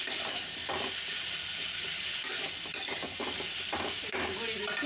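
Ivy gourd and potato sticks sizzling in hot oil in a metal kadai while a metal spatula stirs them, scraping and knocking against the pan. Near the end, a short metallic ringing scrape.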